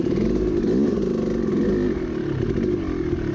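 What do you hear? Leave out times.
KTM dirt bike engine under way, its pitch rising and falling constantly with throttle and gear changes.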